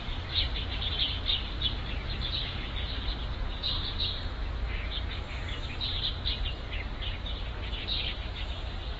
Nangan Township, Taiwan - Birdsong
In the corner of the road, Birdsong, Traffic Sound